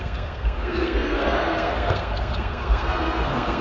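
A basketball being dribbled on a hardwood arena court, over a steady wash of arena crowd noise.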